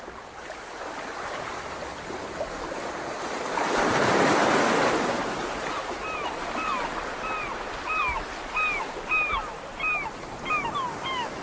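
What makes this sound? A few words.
ocean waves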